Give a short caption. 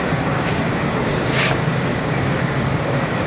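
GRU20 and PHA20 diesel-electric locomotives running at low speed while shunting, giving a steady low engine drone.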